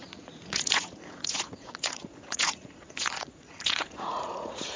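Close-miked chewing of a mouthful of chicken biryani with raw red onion: six crisp crunches about half a second apart, then softer wet chewing near the end.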